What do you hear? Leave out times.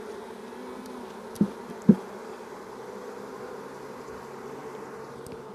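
Honey bees buzzing in a steady hum around frames being moved from a nuc into a hive.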